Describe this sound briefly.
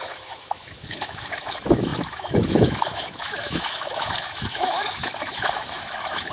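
Hands splashing and squelching in shallow muddy water while grabbing a fish in the mud.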